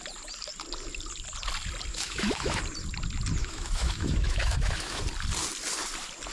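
Water splashing as a hooked fish thrashes at the surface of a pond while being reeled in toward the bank. The splashing is loudest about four and a half seconds in.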